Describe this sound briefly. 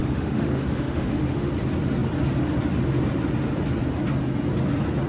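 A water bus under way: its engine drones steadily, with the rush of churned water along the hull and wind on the microphone.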